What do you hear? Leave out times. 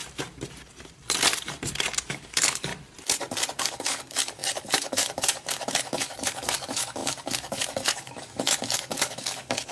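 Thick orange iceberg slime being pressed and kneaded by hand: its hardened crust cracks and crunches, and the slime crackles and pops in short repeated bursts as it is squeezed and folded.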